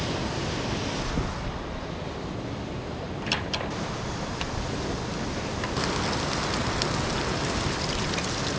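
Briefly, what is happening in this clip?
Steady wind buffeting the microphone, a continuous low rumble mixed with a rushing roar like surf.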